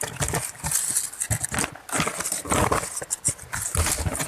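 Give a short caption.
A person chewing fresh grapes close to the microphone: irregular crunching and wet mouth sounds.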